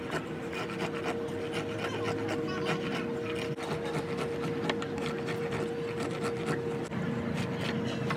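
Steel file rasping a wooden sickle handle: repeated scraping strokes of the file's teeth across the wood as the handle is shaped.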